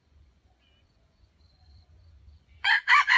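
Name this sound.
rooster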